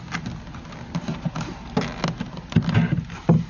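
A string of irregular wooden knocks and clatters as a wooden beehive's bottom panel is taken in both hands and worked loose.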